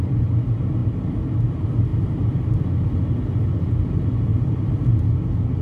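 Steady low rumble of tyre, road and engine noise heard inside the cabin of a car driving at highway speed.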